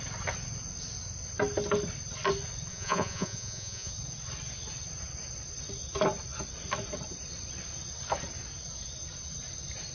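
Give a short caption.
Hollow bamboo poles knocking and clattering as they are set down side by side on a log frame, a few sharp knocks standing out among lighter clicks. A steady high-pitched insect drone runs underneath.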